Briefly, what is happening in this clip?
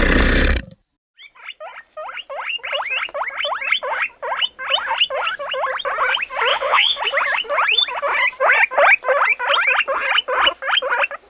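Animal calls in three parts.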